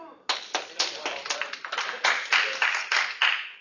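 Audience applauding: many hands clapping, starting about half a second in and dying away just before the end.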